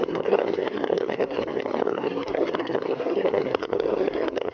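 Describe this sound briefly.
Bicycle tyres rolling over a dirt trail: a steady gritty rumble with many small clicks and rattles from bumps.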